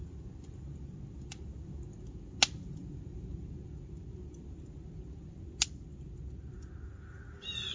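Small campfire burning down to embers, the burning wood giving two sharp pops about three seconds apart over a faint low background. Near the end a bird calls twice.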